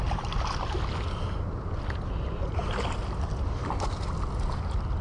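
Wind buffeting the microphone as a steady low rumble, with scattered light clicks from a spinning reel and rod being handled.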